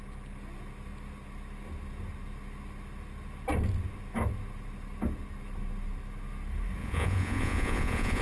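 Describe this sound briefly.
A 2012 Jeep driving along a rough dirt track, heard from a camera mounted on its body.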